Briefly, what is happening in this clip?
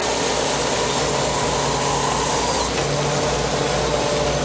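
Steady drone of a purse seiner's engines and deck hydraulics.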